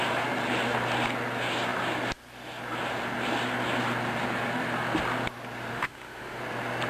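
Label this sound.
background noise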